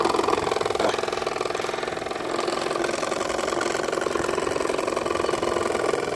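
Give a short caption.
1950s Jean Comby UNIS toy stationary steam engine running steadily under steam, its boiler fired by a gas burner.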